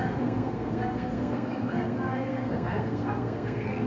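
Indistinct background chatter of several voices over a steady low hum.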